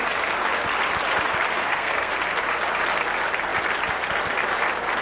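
Many people clapping their hands at once: a steady, dense round of applause.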